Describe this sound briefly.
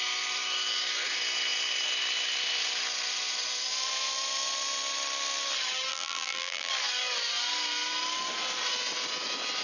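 Align T-Rex 700 model helicopter's nitro engine and rotor flying 3D aerobatics.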